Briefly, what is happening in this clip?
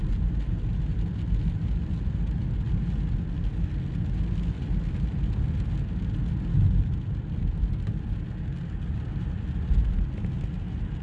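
Steady low rumble of a car driving on a wet road, heard from inside the cabin, with rain on the windscreen.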